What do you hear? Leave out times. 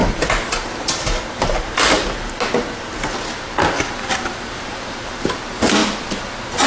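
Hands handling and moving a Panini Immaculate Baseball hobby box on a table: about ten scattered taps, knocks and scrapes.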